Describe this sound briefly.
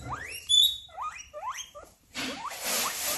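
Guinea pig wheeking.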